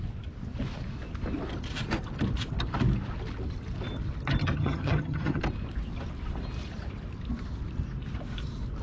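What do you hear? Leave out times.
Small waves lapping against a drifting fishing boat's hull over a steady low wind rumble, with scattered sharp knocks of feet and gear on the deck.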